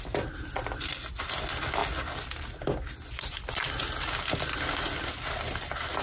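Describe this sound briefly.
Blocks of coloured gym chalk crushed and crumbled by hand: irregular sharp snaps as chunks break off, with a soft powdery crunching between them.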